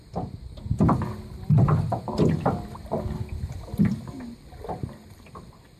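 Water sloshing and splashing around people wading waist-deep, in irregular splashes that are loudest about one and a half seconds in.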